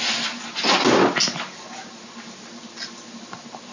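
A single thump with a brief rustle about a second in, then quiet room tone.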